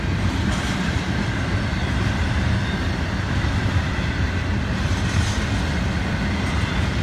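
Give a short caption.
Double-stack intermodal freight train rolling past, its steel wheels clattering steadily over the rail joints.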